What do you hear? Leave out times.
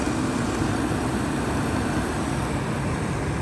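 ICP Comfortmaker gas furnace running in low fire, a steady hum from its blower and draft inducer motor. The unit is vibrating, which the technician puts down to a blower wheel that is out of balance.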